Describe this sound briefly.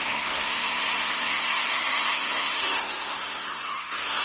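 Small chainsaw running steadily as it carves into a bonsai trunk's deadwood.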